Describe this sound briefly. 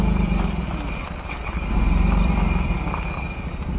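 Car engine running while the car is driven slowly a short distance, a steady low rumble that swells several times as it pulls.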